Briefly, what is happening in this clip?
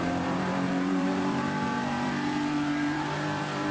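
572 cubic-inch big-block Chevrolet V8 on an engine dynamometer making a full-power pull, its engine note climbing steadily as it sweeps from about 4,000 to 6,000 rpm under load.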